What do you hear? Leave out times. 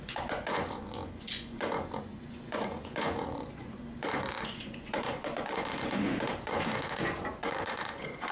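Spinning battle tops clattering in a plastic stadium bowl, with many sharp clicks and knocks as they strike the walls and each other.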